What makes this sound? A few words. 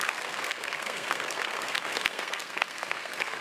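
audience applause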